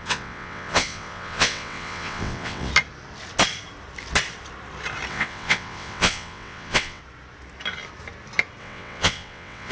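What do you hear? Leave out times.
Hammer blows on steel tyre levers and a steel wheel rim, working the bead of a 9.00-16 truck tyre off the rim.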